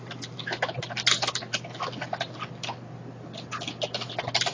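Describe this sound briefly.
Typing on a computer keyboard.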